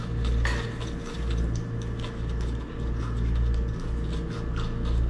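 A kitten's claws scratch at and catch on a rough wooden table leg, making a run of small, irregular ticks and scrapes over a steady low hum.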